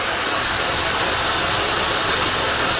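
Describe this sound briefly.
Small petrol engine driving a blade-and-screen chopper-grinder that is milling dried corn kernels into meal. It runs steadily under load: a constant rush of grain being ground over the engine's low hum.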